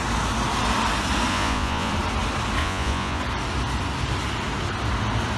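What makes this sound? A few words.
traffic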